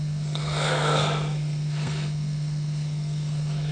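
A sleeping man breathing heavily, with one long noisy breath about a second in, over a steady low electrical hum.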